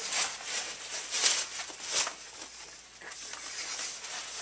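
Rustling and handling noises from a backpack being rummaged through, with a few sharper clicks about one and a half and two seconds in.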